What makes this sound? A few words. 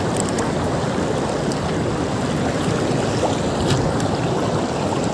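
river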